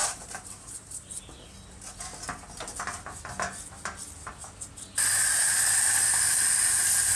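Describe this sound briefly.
A stiff brush scrubbing the old drill's greasy metal housings in a pan of cleaning liquid, in short irregular scraping strokes.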